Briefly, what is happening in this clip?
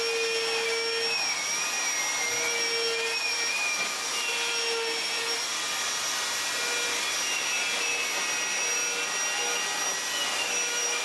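Handheld rotary tool with a cone-shaped carving burr running at high speed against wood: a steady high whine over a hiss.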